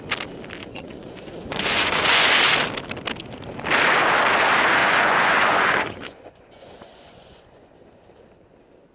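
Wind rushing over the microphone of a camera on a paraglider in flight. Two loud gusts come through, the second lasting about two seconds. The sound then drops to a low rush about six seconds in.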